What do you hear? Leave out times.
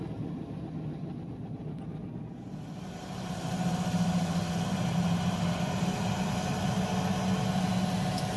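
Heavy diesel engines of earthmoving machines running steadily.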